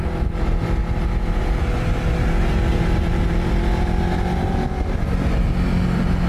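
Kawasaki Ninja sport motorcycle engine running at a steady cruising pace, heard from on the bike with wind rushing past. Its tone thins slightly about five seconds in.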